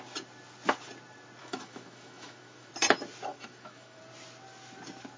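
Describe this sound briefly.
Chef's knife slicing a block of dried tofu into strips on a plastic cutting board.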